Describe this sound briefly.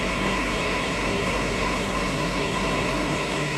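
A few light clicks and knocks.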